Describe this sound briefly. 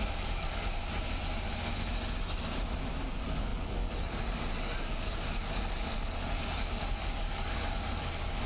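Bus engine and road noise heard from inside the cab while cruising on a highway: a loud, steady low drone.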